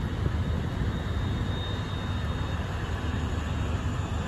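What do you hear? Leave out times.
Harbor tugboat's diesel engines running with a steady low rumble as it passes close by, its propeller wash churning the water.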